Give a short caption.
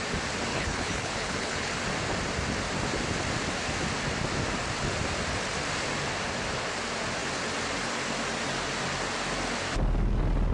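Volocopter VC200 electric multicopter hovering: its 18 rotors make a steady, even whoosh.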